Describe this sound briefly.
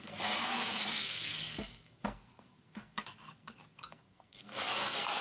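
Screws being worked out of a satellite receiver's metal case with a screwdriver.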